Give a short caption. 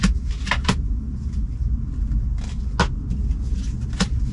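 Playing cards being flipped and laid down in a game of solitaire: about ten sharp clicks and snaps at uneven intervals, some in quick pairs, over a low steady rumble.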